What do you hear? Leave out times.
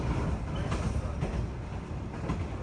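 Kanto Railway KiHa 2400 series diesel railcar running along the line, heard from inside the car: a steady rumble of engine and wheels with clicks as the wheels pass rail joints.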